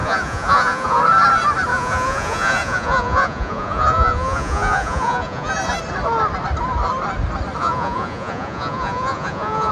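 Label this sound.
goose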